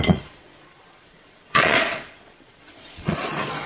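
A wire whisk beating creamy dressing in a glass bowl, stopping within the first half second. About two seconds in comes a single sharp knock.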